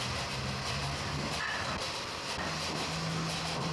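Toy model train running on its track, a low steady hum.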